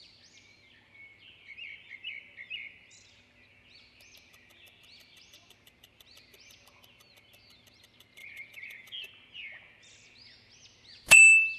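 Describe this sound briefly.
Songbirds singing in bursts of quick chirps and trills, as a background track.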